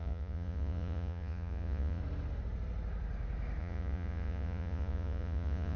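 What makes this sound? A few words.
motorcycle engine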